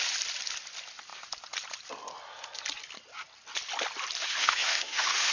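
A dog splashing through a shallow muddy puddle, loudest right at the start. About four seconds in there is more sloshing, with scuffing, squelching steps on wet mud.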